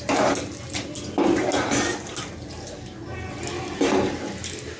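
Spatula scraping and turning raw chicken pieces through a thick, oily masala in a non-stick kadai: irregular scrapes and clacks against the pan, the loudest about one and a half seconds in.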